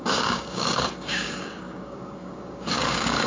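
A man breathing close to the microphone: a couple of short soft breaths early, then a longer breath about three seconds in.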